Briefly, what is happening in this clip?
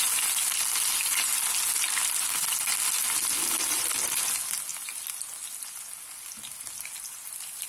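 Batter-coated cauliflower florets deep-frying in hot oil in an iron kadai, a steady bubbling sizzle.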